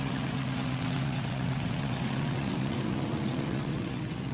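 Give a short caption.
Bücker Bü 180 Student's 60 hp Walter Mikron inverted inline engine and propeller running steadily at low power as the plane taxis on grass.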